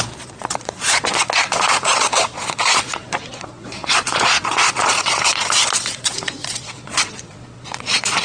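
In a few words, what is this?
scissors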